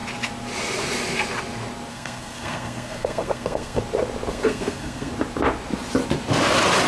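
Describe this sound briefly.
Handling noises of a small plastic project box being closed and picked up: rustling, small clicks and a few sharp knocks.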